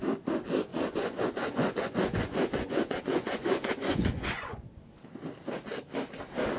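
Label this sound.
knife cutting foam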